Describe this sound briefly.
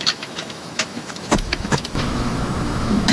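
Torque wrench ratcheting on the front brake caliper bolts as they are tightened to 70 foot-pounds: several short bursts of light metallic clicks and tool clinks over a faint steady hum.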